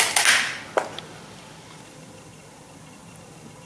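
The clearing wing nut of a Thales model A pinwheel calculator being turned to reset the result register: a quick run of mechanical clicks in the first half second and one more click about a second in.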